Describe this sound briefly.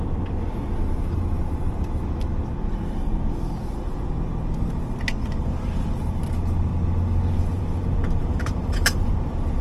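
Truck's diesel engine running steadily with a low drone while driving.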